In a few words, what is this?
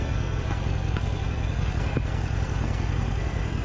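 motorcycle engine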